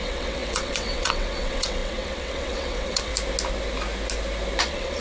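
Plastic detent clicks of a Chinese diesel heater's rotary controller knob being turned up, about nine clicks spaced unevenly, over the steady hum of the heater's fan running.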